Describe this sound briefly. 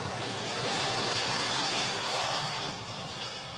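Boeing C-17 Globemaster III's four turbofan engines passing low overhead.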